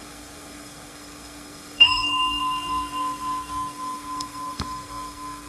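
A small singing bowl struck once about one and a half seconds in, ringing with a clear high tone that wavers as it slowly fades, over a faint steady hum.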